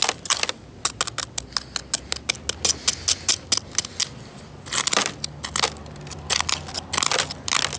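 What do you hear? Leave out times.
Plastic utensils stabbing and scraping at dirt: a run of short, sharp scrapes and clicks.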